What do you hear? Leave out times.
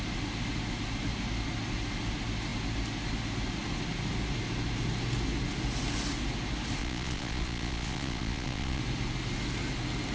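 Boeing 787 Dreamliner cabin noise while taxiing.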